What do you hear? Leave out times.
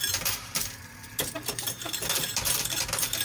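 Coins clicking and clinking in quick succession in a coin pusher machine as quarters are fed in and drop onto the playfield.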